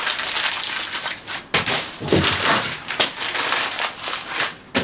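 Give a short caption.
Paper tearing and rustling as pinned notes and papers are ripped down from a corkboard by hand.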